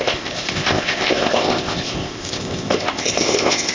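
Jumbled rustling and light splashing, then a run of rapid fine clicking from the spinning reel in the last second.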